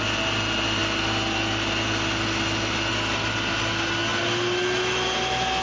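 Isuzu water tanker truck's engine-driven pump running steadily while its roof-mounted water cannon sprays a jet. It makes a steady machine hum with a high whine over a hiss of spray, getting a little louder and higher about four and a half seconds in.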